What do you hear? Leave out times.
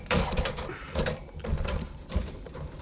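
Folding wire dog crate being unfolded and set up by hand: its metal wire panels rattle and clank irregularly, with several sharp knocks.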